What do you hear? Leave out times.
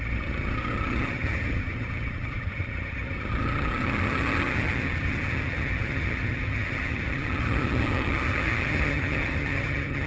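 Wind rushing over a helmet-mounted camera's microphone while riding a Suzuki DR-Z motorcycle, with the bike's single-cylinder engine underneath.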